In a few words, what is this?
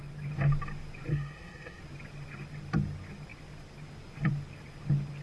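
sailboat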